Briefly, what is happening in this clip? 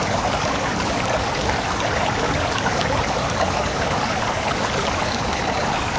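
Steady rush of flowing water.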